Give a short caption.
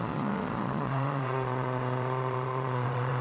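Stihl MS880 two-stroke chainsaw running flat out under load in a chainsaw mill, ripping a lengthwise slab through a 32-inch oak log. The engine note holds steady and dips briefly a few times along the cut.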